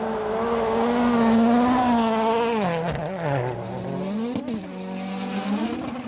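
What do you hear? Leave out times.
Rally cars' turbocharged four-cylinder engines revving hard at stage speed, the engine note repeatedly climbing and dropping with gear changes, with sudden jumps in pitch where one car's sound gives way to another's.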